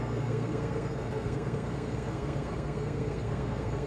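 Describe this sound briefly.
A vehicle's engine idling, a steady low hum that holds level without revving.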